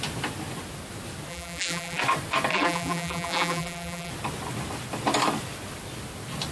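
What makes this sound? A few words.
screwdriver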